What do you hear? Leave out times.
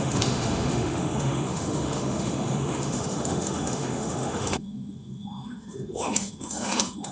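Prawn curry simmering in a pot, bubbling and popping over a steady low hum.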